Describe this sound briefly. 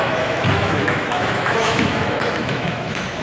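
Table tennis ball clicking sharply off paddles and the table during a rally, in a series of scattered hits, with voices in the background.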